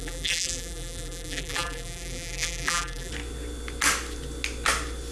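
Plastic pill organizer clicking as its compartment lids are snapped shut: five sharp clicks, roughly a second apart.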